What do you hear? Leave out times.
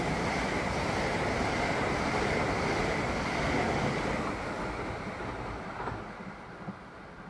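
E6 series Akita Shinkansen Komachi train passing at speed below and running away up the line.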